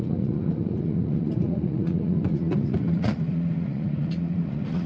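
Steady low drone inside the cabin of an Airbus A320 standing at the gate after landing, with a few sharp clicks scattered through it, the loudest about three seconds in.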